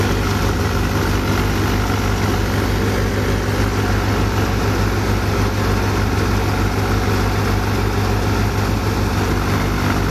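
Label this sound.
tractor engine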